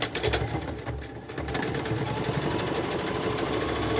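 Singer Scholastic Plus electric sewing machine: a few clicks, then the machine runs steadily, sewing a zigzag stitch through fabric and PUL.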